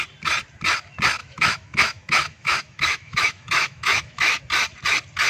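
Papaya being shredded by hand on a grater: a steady run of rasping strokes, about three a second.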